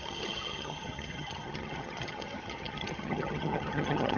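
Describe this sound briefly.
Scuba diver breathing through a regulator underwater: a faint high hiss on each inhale.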